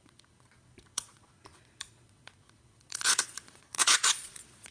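Clear plastic wrap on a small package being picked at with a fingernail: a few light clicks, then about three seconds in two short bursts of crinkling and tearing as the wrap is pulled loose.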